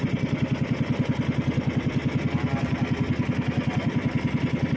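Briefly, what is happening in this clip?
Engine of a motorized outrigger boat (banca) running steadily at cruising speed, loud and close, with an even rapid firing beat.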